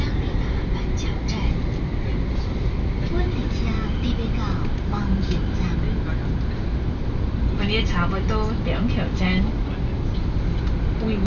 Banqiao District, New Taipei City - High - speed railway
High - speed railway, Train message broadcast